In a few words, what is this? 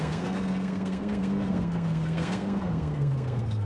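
rally car engine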